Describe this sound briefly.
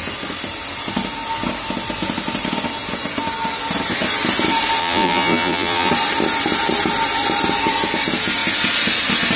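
Mini rice colour sorter running with a steady mechanical rattle and hiss.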